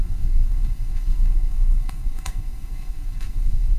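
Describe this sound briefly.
LEGO plastic pieces being handled and pressed together: scattered small clicks and taps.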